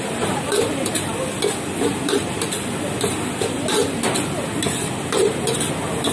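Metal wok spatula scraping and clanking against a steel wok as fried noodles are stir-fried, irregular strikes about twice a second over a steady sizzle.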